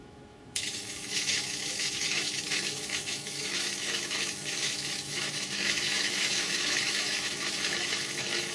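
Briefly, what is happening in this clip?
Bug zapper grid driven by microwave oven transformers, arcing and sizzling continuously through sprigs of Leylandii caught between its wires, over a steady low hum.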